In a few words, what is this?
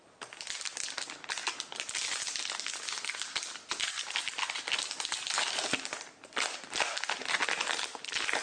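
booster pack wrapper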